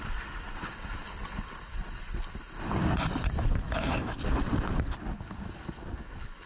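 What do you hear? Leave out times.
Skis hissing and scraping over packed snow, with wind rushing over the camera microphone; the scraping surges louder in several bursts, during turns.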